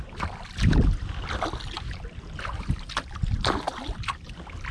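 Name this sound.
kayak paddle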